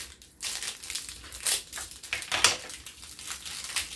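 Clear plastic packet crinkling and crackling in irregular bursts as it is handled and cut open with scissors.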